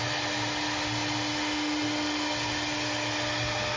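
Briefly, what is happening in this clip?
CNC router spindle running at speed with a steady high whine while its bit carves a wooden blank, the cutting hiss shifting as the tool moves. The whine dips briefly a few times.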